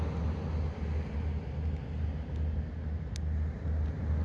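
Steady outdoor background noise: a low, unevenly pulsing rumble under a hiss, with one sharp click a little over three seconds in.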